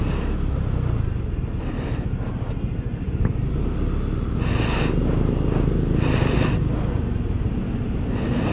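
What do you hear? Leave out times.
Yamaha Aerox scooter's single-cylinder engine running steadily as it is ridden along the road, its pitch shifting a little with the throttle.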